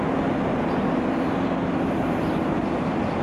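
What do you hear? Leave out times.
Steady hum and rush of a tanker ship's engine and deck machinery as it creeps into a canal lock.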